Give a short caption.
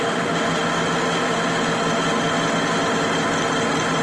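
Centre lathe running steadily, its spinning chuck and headstock gearing giving a continuous hum of several steady tones, while a metal workpiece is turned.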